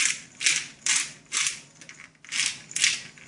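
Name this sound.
salt grinder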